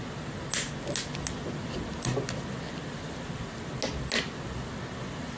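Scissors snipping through oil-filled gelatin softgel capsules: six sharp, crisp snips, in uneven clusters.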